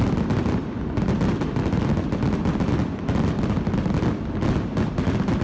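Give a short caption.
Fireworks display.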